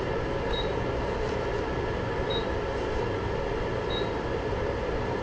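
Three short high beeps from the Anycubic Photon resin printer's touchscreen, about a second and a half apart, as the Z-down button is tapped to lower the build plate in 0.1 mm steps while levelling it against paper. A steady hum runs underneath.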